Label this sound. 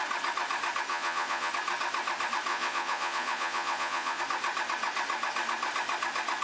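diesel engine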